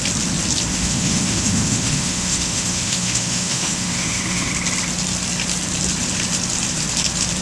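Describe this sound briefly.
Steady rain falling during a thunderstorm, a dense even hiss made of countless fine drop ticks. A faint steady low hum runs underneath.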